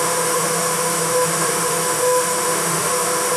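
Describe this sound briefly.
Homemade Tesla turbine spinning at about 10,000 rpm on 15 psi: a steady hum-whine with several overtones, over a steady hiss.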